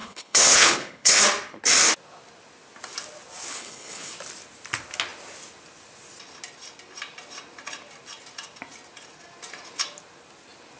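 Pneumatic impact wrench fired in three short, loud bursts, loosening the lug nuts on a pickup's rear wheel, followed by light clicks and rattles as the loosened lug nuts are turned off and handled.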